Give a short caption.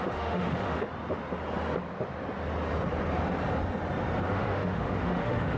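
Boosted Board 2 electric skateboard rolling along a concrete sidewalk, a steady rumble of the wheels with a low hum, mixed with wind on the microphone.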